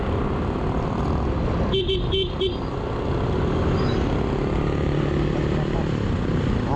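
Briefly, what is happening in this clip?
Motorcycle ride through traffic: steady engine and road noise with wind on the microphone.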